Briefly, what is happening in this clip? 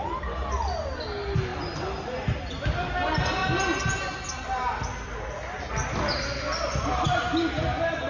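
Basketball bouncing and players' footfalls on a hardwood court during a game, echoing in a large gym.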